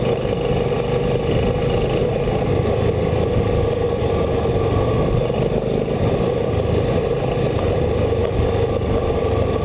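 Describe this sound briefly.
Old motorcycle engine running steadily while under way, heard from the bike itself.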